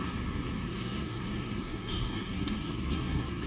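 A steady low hum, with one short sharp knock about a third of half a second in and a few faint ticks.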